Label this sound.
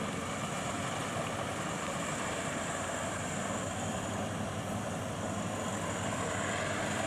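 combine harvester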